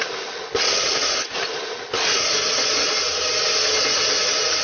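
Cold saw cutting through 1-inch cold-rolled steel round bar. The sound eases off twice in the first two seconds, then holds at a steady cut from about two seconds in.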